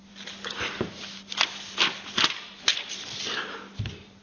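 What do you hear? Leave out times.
Handling noise: a run of sharp clicks and a few short rustles, over a steady low hum.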